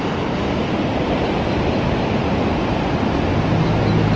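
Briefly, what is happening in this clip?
Steady rushing of river water pouring over a weir, an even wash of noise.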